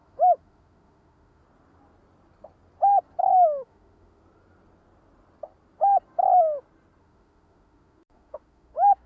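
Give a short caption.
Spotted dove cooing: short phrases of two or three low coos.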